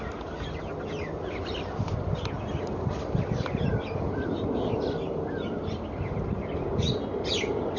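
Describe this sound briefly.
Small birds chirping again and again, short high notes scattered over a steady outdoor background noise.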